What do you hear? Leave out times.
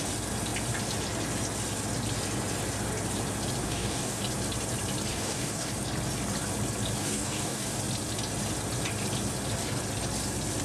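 Kitchen tap running steadily, its stream splashing over a puffer fish fillet being rinsed by hand, with a steady low hum underneath.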